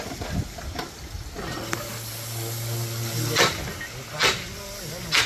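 Three sharp knocks, each about a second apart, over a faint hiss; a steady low hum sounds for about a second and a half just before the first knock.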